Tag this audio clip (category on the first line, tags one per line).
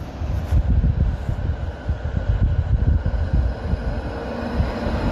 Soundscapes > Urban
city
passing
tram